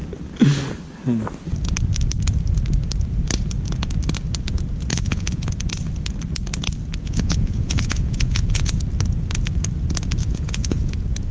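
Wood campfire burning: frequent sharp crackles and pops over a steady low rush, starting about one and a half seconds in after a man's short laugh.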